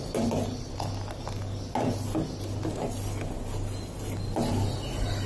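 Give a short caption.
A steel ladle stirring milk in a stainless steel pot, clinking and scraping against the pot now and then, over a steady low hum.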